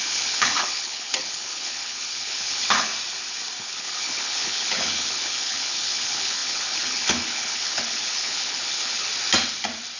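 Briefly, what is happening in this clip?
Mushrooms simmering in a soy-sauce gravy in a frying pan, sizzling steadily as the liquid cooks down. A metal utensil stirs the pan now and then, giving a few sharp clicks against it.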